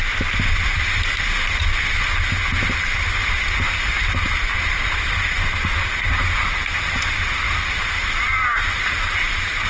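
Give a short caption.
Mountain bike rolling fast down a dirt forest trail: a steady rumble of wind on the microphone and tyres on the dirt, with scattered knocks and rattles from the bike over bumps.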